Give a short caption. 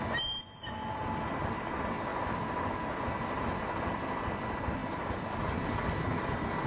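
ChME3 diesel-electric shunting locomotive running as it moves slowly along the track.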